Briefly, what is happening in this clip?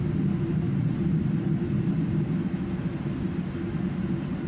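Steady low rumble inside the passenger cabin of a Boeing 777-200 taxiing with its engines at low taxi thrust.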